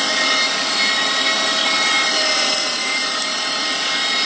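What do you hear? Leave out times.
Electric meat grinder motor running steadily with a whine of several tones, grinding strips of fatty boneless chicken thigh through its finest plate.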